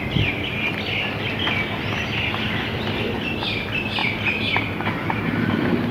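Small birds chirping and twittering over and over in short repeated phrases, over a steady low hum, with faint taps of running footsteps on asphalt.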